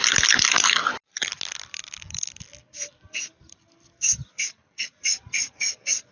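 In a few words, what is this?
paintbrush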